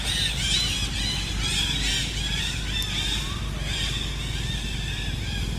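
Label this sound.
animal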